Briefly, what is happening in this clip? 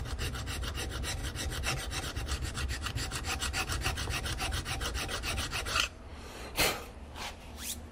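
Hand file rasping across a small metal part: a few separate strokes.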